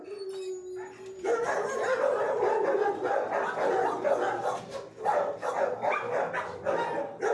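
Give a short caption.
Shelter dogs barking in the kennels.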